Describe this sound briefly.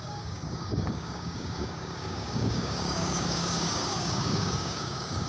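Motorbike traffic on a road: small engines running by over a low rumble.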